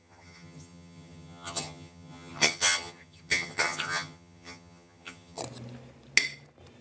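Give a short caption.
Metal spoon clinking and scraping on a ceramic plate in quick, uneven taps.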